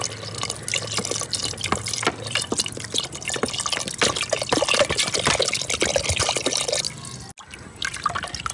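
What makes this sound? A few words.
pouring water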